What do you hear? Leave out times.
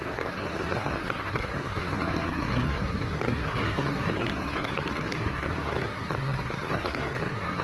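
Rain falling on standing floodwater and wet ground: a steady, even hiss with faint scattered patter.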